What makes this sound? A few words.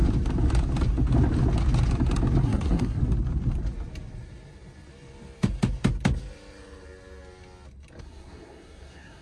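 car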